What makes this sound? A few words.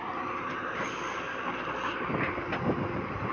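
excavator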